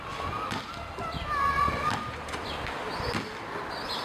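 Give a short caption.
A basketball being bounced on pavement and caught.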